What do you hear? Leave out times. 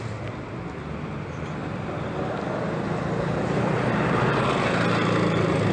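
Road traffic.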